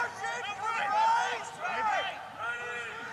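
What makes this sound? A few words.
shouting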